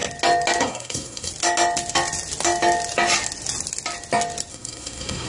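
Spatula blade chopping turkey bacon against the steel top of a Blackstone 17-inch griddle: quick sharp taps, each ringing briefly, over the sizzle of the frying bacon. The taps come in quick runs and thin out near the end.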